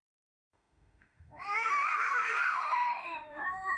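Domestic cat yowling: one long, loud, wavering call of about two seconds, then a second, shorter call starting just before the end.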